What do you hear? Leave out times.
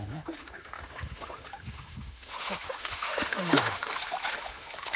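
Hands sloshing and squelching through shallow muddy water and mud as a fisherman gropes for fish, in uneven surges of splashing.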